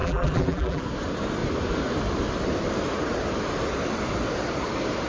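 Surf washing onto the beach under wind buffeting the microphone, with a strong low gust about half a second in.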